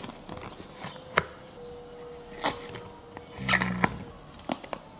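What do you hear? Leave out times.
Frozen food portions being pushed out of silicone molds: scattered faint clicks, small crunches and plastic-bag crinkles.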